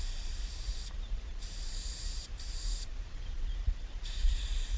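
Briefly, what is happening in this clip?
Aerosol spray paint can hissing as paint is sprayed onto a train car's side.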